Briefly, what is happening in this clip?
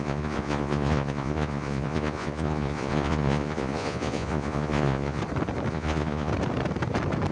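A passenger train running at speed, its wheels on the rails making a steady rumbling rush, with wind buffeting the microphone.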